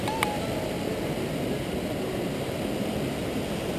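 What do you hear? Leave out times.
Waterfall and stream water rushing in the ravine below, a steady low rush.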